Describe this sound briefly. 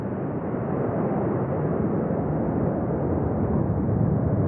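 Sukhoi Su-35 fighter jet flying a display.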